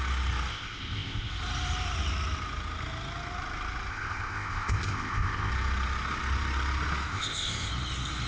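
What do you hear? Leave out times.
Rental go-kart driven around an indoor track: its motor's pitch rises and falls over and over with accelerating and slowing through the corners, over a loud low rumble.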